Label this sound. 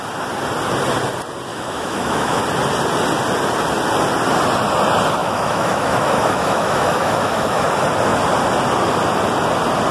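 river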